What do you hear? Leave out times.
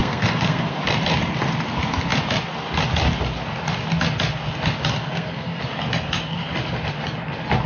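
OO gauge model of an LNER Azuma train running past on the track: a steady motor hum with the wheels clicking over the rail joints.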